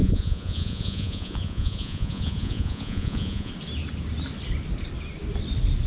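Birds chirping in the background, many short high calls in quick succession, over a low steady rumble. Louder bursts of low rumbling come at the start and again near the end.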